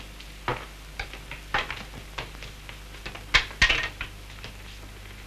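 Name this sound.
footsteps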